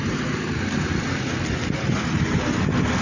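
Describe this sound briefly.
A car driving up the street toward the camera.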